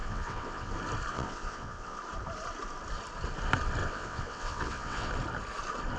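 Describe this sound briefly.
River water rushing and splashing around a kayak.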